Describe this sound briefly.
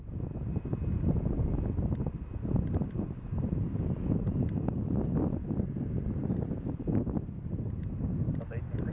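Boeing 747's four jet engines at takeoff power: a steady roar through the takeoff roll that grows louder and brighter as the aircraft lifts off and passes close, with a fan whine falling in pitch.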